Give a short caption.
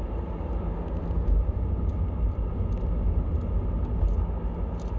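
Car cabin noise while driving: a steady low rumble from the road and engine.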